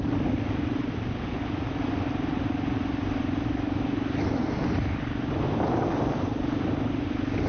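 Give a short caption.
Kawasaki KLR650 single-cylinder motorcycle approaching.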